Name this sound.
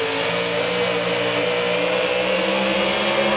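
truck engine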